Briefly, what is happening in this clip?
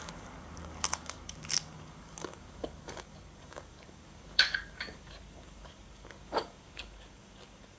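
Close-up eating sounds: a person biting and chewing shrimp, with wet mouth noises and irregular short clicks and crunches.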